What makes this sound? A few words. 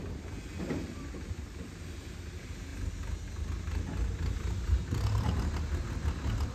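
engine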